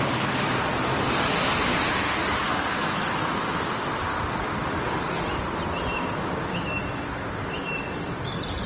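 Steady outdoor wind noise, with a few short, high bird chirps in the second half.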